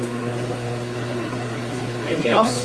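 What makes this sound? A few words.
room hum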